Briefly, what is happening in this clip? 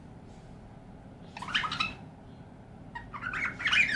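Cockatiel calls.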